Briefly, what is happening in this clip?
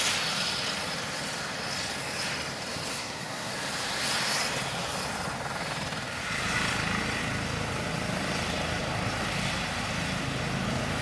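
Eurocopter EC135 helicopter running on the ground ahead of lift-off. Its twin turbines whine and the main rotor and Fenestron tail rotor turn, growing steadily louder as it runs up.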